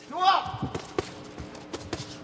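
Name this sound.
boxing punches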